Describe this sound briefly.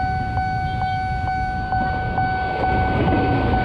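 Level-crossing warning alarm sounding a steady high tone while a JR 205-series KRL electric commuter train passes.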